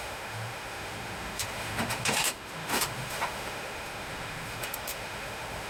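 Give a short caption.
Irregular small metallic clicks and clinks of a hand tool working the screws of a BMW R100GS timing chain cover.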